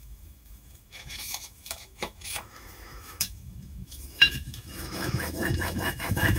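Fingers and a small burnishing tool rubbing a rub-on transfer sheet against a glass jar: faint, scratchy rubbing that is nearly silent at first and grows busier in the second half, with a sharp click about four and a half seconds in.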